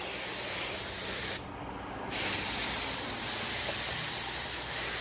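Water spraying from a hose nozzle onto a concrete floor, wetting it down to keep the dust down. The spray cuts out for a moment about two seconds in, then starts again.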